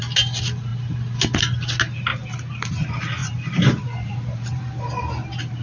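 A few sharp clicks and light knocks of a TV circuit board and small tools being handled on a workbench, spread irregularly, over a steady low hum.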